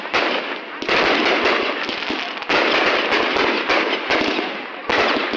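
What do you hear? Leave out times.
Aerial fireworks display: a dense run of bangs and crackling.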